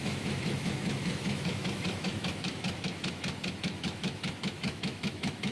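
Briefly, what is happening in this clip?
Paper cup fan roll die punching machine with inline flexo printing running at production speed.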